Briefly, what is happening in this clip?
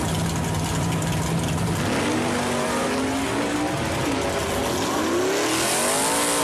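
Drag-race car engine idling loudly for a long stretch.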